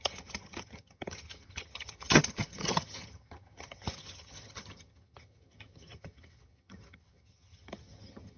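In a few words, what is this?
booster pack wrapper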